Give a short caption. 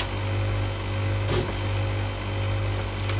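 A steady low hum with light clicks of small metal instruments, a scalpel and forceps, being handled.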